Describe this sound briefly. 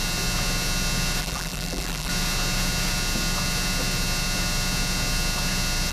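Steady electrical mains hum, with a few faint small clicks as a screwdriver turns a small screw into the revolver's frame.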